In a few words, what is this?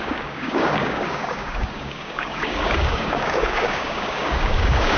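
wading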